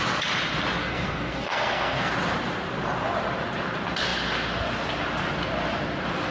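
Ice hockey play: three sharp cracks of sticks on the puck or the puck on the boards, about half a second in, near two seconds and near four seconds, over a steady hiss and faint distant voices in the rink.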